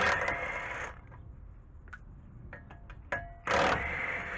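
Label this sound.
impact wrench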